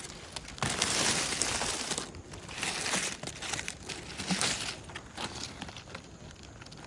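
Dry leaf litter and pine needles rustling and crinkling as they are disturbed, in several crackly bursts; the longest and loudest starts about half a second in and lasts over a second.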